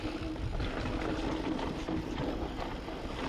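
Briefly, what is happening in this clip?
Canyon Spectral AL 6.0 full-suspension mountain bike riding down a dusty, rocky trail: tyres rolling and crunching over loose dirt and stones, with scattered sharp clicks and knocks from the bike rattling over rocks. Wind rumbles on the chest-mounted microphone throughout.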